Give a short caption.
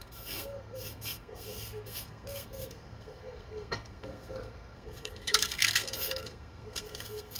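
Aerosol spray-paint cans being handled and used: clicks, rattles and clinks of the cans and caps, with short hisses of spray.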